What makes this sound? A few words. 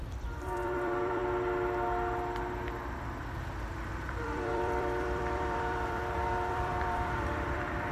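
train horn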